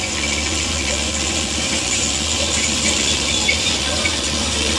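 Combine harvester running steadily as it cuts ripe paddy rice, its engine giving a constant low hum under the working machinery.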